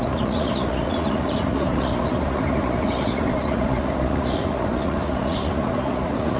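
Small birds chirping: many short, high calls scattered throughout, with a faint rapid trill about halfway in, over a steady low rumble and faint hum.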